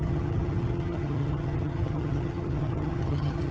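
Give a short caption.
Amtrak Northeast Regional train running at speed, heard from inside the coach: a steady low rumble with occasional sharp clicks and clatter from the track.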